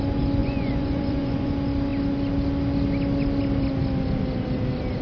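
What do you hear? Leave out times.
Distant paramotor engine droning faintly overhead as a steady hum.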